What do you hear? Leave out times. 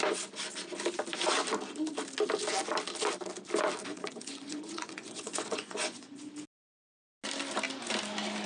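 Green painter's tape being handled on a wooden frame: light crinkling, rubbing and pressing.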